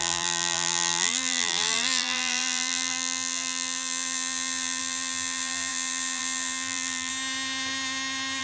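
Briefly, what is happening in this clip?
Tiny 2.5 cc two-stroke engine of an F2A control-line speed model running flat out with a high-pitched, steady whine.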